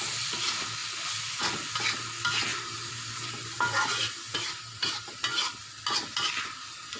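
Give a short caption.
Beef pieces and chili spice paste sizzling in a wok while a metal spatula stirs them.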